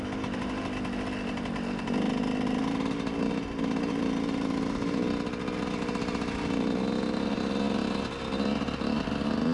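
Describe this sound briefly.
Yamaha YZ125's single-cylinder two-stroke engine running under throttle, loud and fairly steady, with a few brief dips where the throttle is rolled off.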